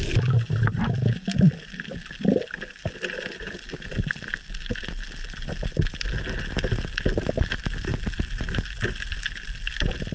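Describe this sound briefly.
Underwater sound through the camera housing.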